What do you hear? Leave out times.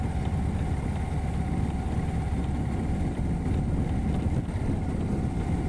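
Bajaj Pulsar NS160 single-cylinder motorcycle engine running at a steady speed during a ride, with wind rumbling on the microphone. The sound is steady and unbroken.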